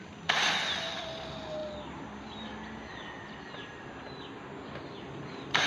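Cordless drill boring a hole into the speargun's wooden stock, starting abruptly about half a second in and running while the cutting noise fades, then a second burst of drilling near the end.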